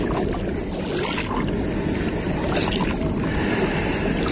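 Wind buffeting the microphone as a steady low rumble, over small waves lapping in shallow sea water.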